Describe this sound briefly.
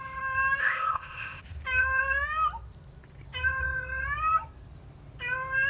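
Domestic cat calling for a mate.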